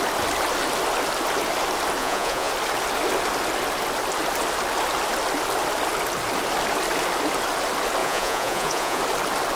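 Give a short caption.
Rushing stream: a steady, unbroken rush of running water.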